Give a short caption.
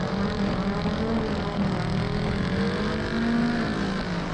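A drift car's engine revving hard and unevenly.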